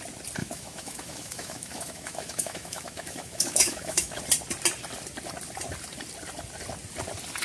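Several dogs lapping milk-soaked food from steel plates: quick, irregular wet clicking and slurping.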